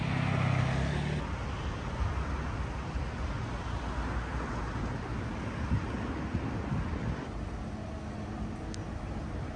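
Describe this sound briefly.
Outdoor road traffic noise, a steady hum of passing cars with two vehicles swelling up and fading away. The background changes abruptly a few times.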